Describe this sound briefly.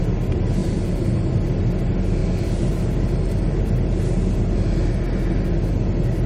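Steady low rumble inside a moving car's cabin: engine and tyre noise while driving.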